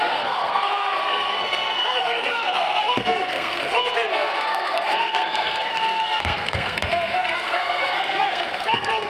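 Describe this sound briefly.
Fight crowd shouting and cheering, many voices overlapping without a break, with a few dull thumps in the mix.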